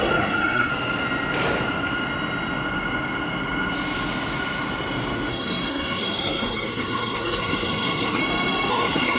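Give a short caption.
Warsaw metro trains' electric traction motors whining in a set of stacked tones, with rail and wheel noise.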